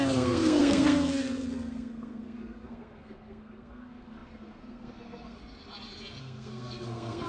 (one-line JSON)
{"title": "Silverstone Circuit, Towcester, UK - british motorcycle grand prix 2021 ... moto two ...", "date": "2021-08-27 10:55:00", "description": "moto two free practice one ... maggotts ... dpa 4060s to Zoom H5 ...", "latitude": "52.07", "longitude": "-1.01", "altitude": "158", "timezone": "Europe/London"}